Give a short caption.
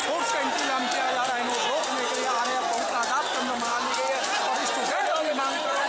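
A protest crowd, many voices talking and shouting over one another in a steady, loud hubbub with no single voice standing out.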